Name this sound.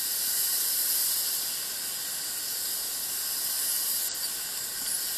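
tyres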